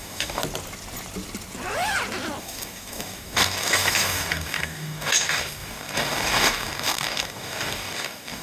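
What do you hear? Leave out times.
Fabric of a tent carry bag rustling and crinkling as it is opened and the packed tent is pulled about, with scattered sharp clicks and knocks of straps and buckles.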